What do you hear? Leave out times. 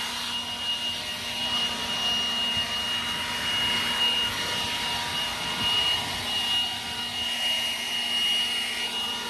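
Milwaukee M18 cordless battery leaf blower starts up and runs steadily: a rush of air with a high, steady whine from the electric fan.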